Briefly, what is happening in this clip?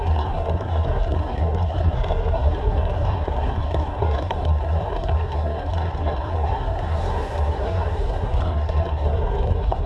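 Steady wind rumble and road noise on the microphone of a handlebar-mounted camera as a road bike climbs at riding speed.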